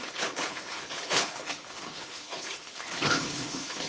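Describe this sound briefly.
Bacon and diced potatoes sizzling in a stainless steel frying pan, a steady frying hiss.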